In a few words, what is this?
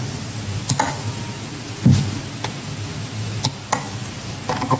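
computer mouse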